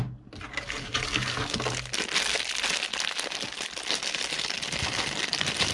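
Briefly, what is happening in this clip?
Clear LDPE plastic packaging bag crinkling and tearing as it is pulled open and off a small packed item. The noise comes in two long loud spells with quieter rustling between them, and a run of sharp clicks comes first.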